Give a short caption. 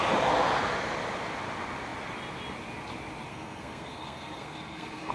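Road traffic going by.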